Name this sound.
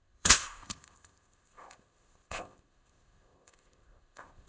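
rifle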